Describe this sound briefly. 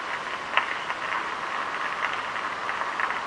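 Electrical arc on a high-voltage pylon: a steady crackling sizzle with many irregular sharp snaps, the sign of the line arcing over before the pylon fails.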